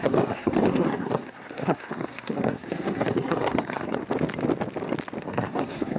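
Gusting wind buffeting the microphone, with rain falling: an uneven rushing that swells and dips, easing briefly about one and a half seconds in.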